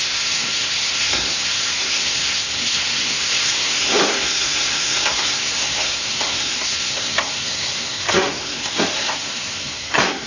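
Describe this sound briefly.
Pork belly, onion and shimeji mushrooms sizzling steadily in a frying pan, with a dozen or so sharp clacks of wooden cooking chopsticks knocking against the pan as the stir-fry is turned.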